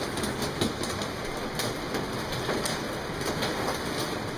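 Hail and heavy rain pelting a skylight overhead, heard from the room below: a loud, steady hiss of rain packed with sharp, irregular ticks of hailstones striking the skylight.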